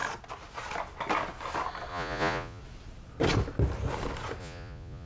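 Blister-carded Hot Wheels cars being handled: plastic blisters crinkling and card backs rustling, with two louder knocks about three seconds in.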